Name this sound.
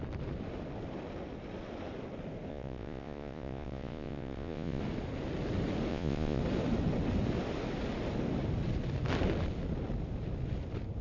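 wind noise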